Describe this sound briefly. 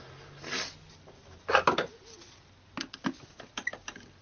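Handling noise of hand tools on a rotary hammer's housing.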